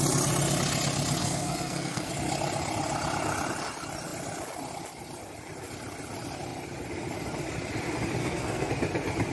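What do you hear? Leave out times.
GE CC204 diesel-electric locomotive passing close at speed.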